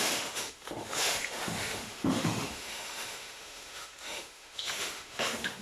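Thin plastic bag crinkling and rustling as it is handled and pulled open, in uneven surges.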